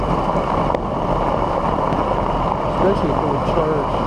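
Voltbike Yukon 750 fat tire electric bike rolling over a gravel road with wind on the microphone: a steady low rushing noise, with one sharp click about a second in.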